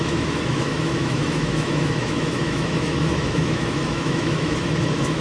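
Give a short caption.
Spray booth exhaust fan running with a steady low hum and air rush.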